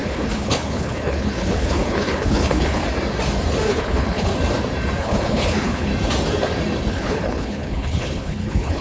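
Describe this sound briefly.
A train of covered grain hopper cars rolling past: a steady rumble with wheels clacking irregularly over the rail joints and crossing.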